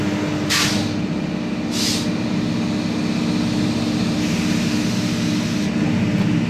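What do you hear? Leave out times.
Steady machine hum of a stationary locomotive heard from inside its cab, a constant low drone under a broad hiss of heavy rain and rushing floodwater.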